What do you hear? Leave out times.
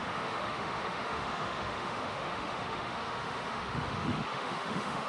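Common guillemots calling at a crowded cliff-ledge colony over a steady background of noise.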